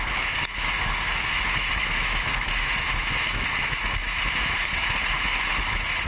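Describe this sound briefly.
Car driving at road speed.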